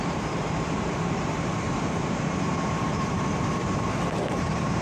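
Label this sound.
traffic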